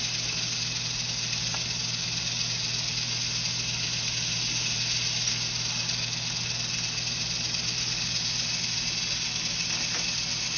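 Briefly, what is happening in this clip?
K'nex ball machine running, its small electric motors driving the lifts with a steady hum and hiss. A few faint clicks come from the moving parts.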